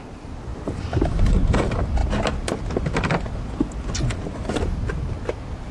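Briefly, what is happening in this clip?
Scattered clicks and knocks of hands working on plastic clips, fittings and wiring in a car's engine bay.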